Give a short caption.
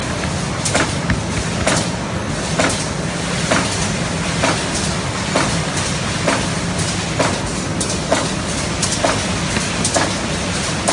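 HL0600C7 automatic irregular-shape die-cutting machine running.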